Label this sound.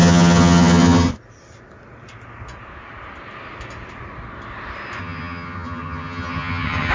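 motorcycle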